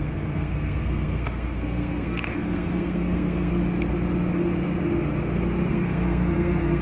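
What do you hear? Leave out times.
Steady low drone and hum of a cruise ship's machinery in a below-decks crew corridor.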